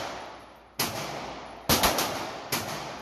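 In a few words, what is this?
pistol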